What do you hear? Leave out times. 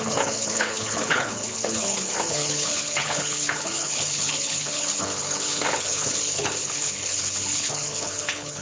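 Ginger, onion and garlic sizzling in hot oil in a frying pan while being sautéed, with frequent short clicks and scrapes of a metal ladle stirring against the pan.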